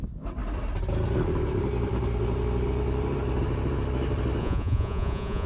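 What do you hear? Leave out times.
Force 120 two-stroke outboard motor started after sitting all winter.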